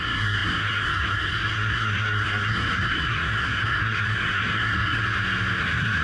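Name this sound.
snowmobile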